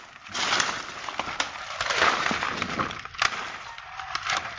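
Dry leaf litter and twigs crackling and snapping as a hand clears debris from the mouth of a land crab burrow, loudest in the first half with scattered sharp snaps after.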